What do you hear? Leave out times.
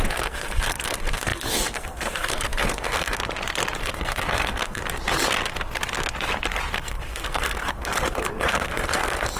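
Clear plastic packaging crinkling and rustling in irregular crackles as it is pulled off a new EVAP purge valve.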